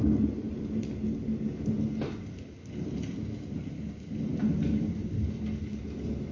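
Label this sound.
thunder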